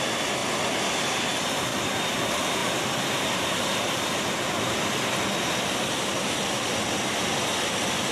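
Steady rush of airflow and the C-17's jet engines through the open paratroop door of the aircraft in flight, with a faint high whine held throughout.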